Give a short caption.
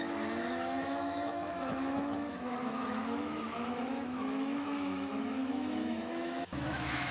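Drift cars sliding with engines revving hard, the pitch climbing and dropping again and again as the throttle is worked, over a steady hiss of tyre squeal.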